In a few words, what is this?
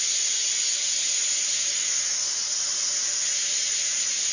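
airbrush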